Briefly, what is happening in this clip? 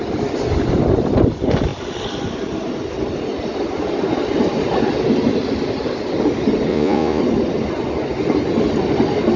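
MEMU electric multiple unit coaches rolling past close by: a steady rumble of wheels on rail.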